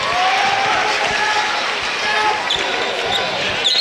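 Basketball arena ambience during live play: a steady crowd murmur with scattered faint voices and the sounds of play on the hardwood court.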